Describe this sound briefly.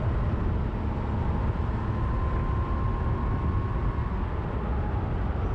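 Onboard sound of a Sodi rental kart racing: its engine note rises and falls over and over as the driver lifts and accelerates through the corners, over a constant low rumble.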